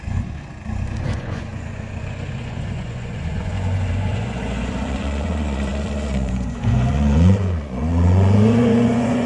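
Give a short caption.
Mitsubishi Triton's 2.8-litre 4M40 turbo-diesel four-cylinder, running on newly fitted injectors.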